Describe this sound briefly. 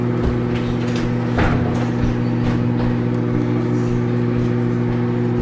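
A metal fork clicking and scraping against chicken wings and a perforated plastic air fryer basket, giving a few scattered sharp clicks.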